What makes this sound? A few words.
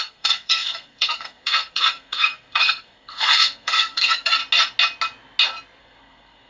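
saucepan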